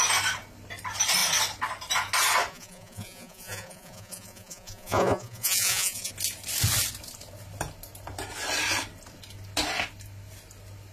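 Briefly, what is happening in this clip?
Bowls and cutlery being set out, giving a scattered series of short clinks and knocks, over a faint steady low hum.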